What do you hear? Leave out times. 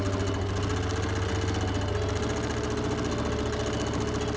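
Bernina Q20 sit-down quilting machine stitching steadily: a fast even needle rhythm over a motor hum that changes pitch a few times as it runs.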